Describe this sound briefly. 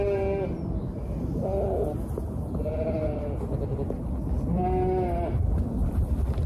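Zwartbles sheep bleating.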